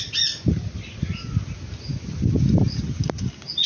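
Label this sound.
parakeet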